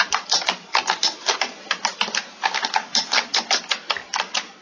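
Typing on a computer keyboard: a steady run of keystrokes, several a second, with a brief pause near the end.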